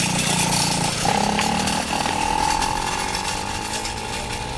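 Two-stroke kart engines running at high revs, a buzzing note that holds steady and then sinks slowly in pitch, with several engines overlapping toward the end.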